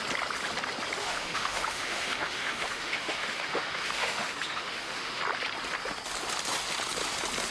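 Lions and their cubs walking through tall dry grass: a steady rustle with many light crackles.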